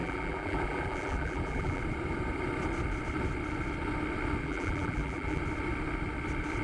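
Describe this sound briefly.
Motorcycle engine heard from the bike's own camera.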